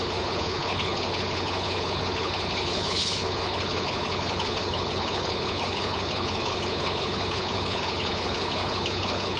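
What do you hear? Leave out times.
Diesel locomotive engine idling steadily.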